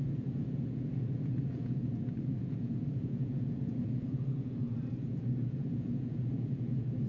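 Steady low roar inside the cabin of an Airbus A330-300 descending on approach: airflow and its two Rolls-Royce Trent 772B engines.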